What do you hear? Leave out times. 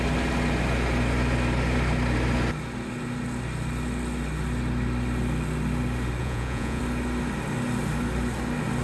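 Compact diesel tractor running steadily, driving a TMG 60-inch offset flail mower whose rotor is spinning as it cuts grass.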